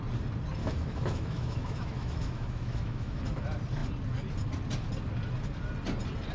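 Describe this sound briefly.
Small park ride train under way with passengers aboard: a steady low rumble from the train and its wheels, with frequent short clicks from the track.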